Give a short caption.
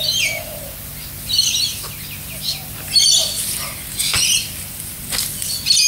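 Small birds chirping and calling on and off, with a few sharp clicks.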